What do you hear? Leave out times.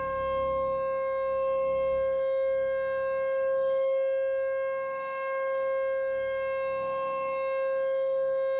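American Signal T-128 rotating outdoor warning siren sounding a steady, unwavering tone.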